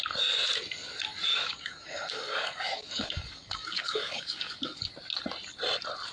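Close-up chewing and biting of people eating grilled chicken and rice by hand, a run of irregular small mouth clicks and smacks.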